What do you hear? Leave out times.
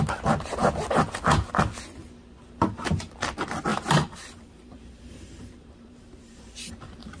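A knife cutting through a firm head of late Dutch cabbage.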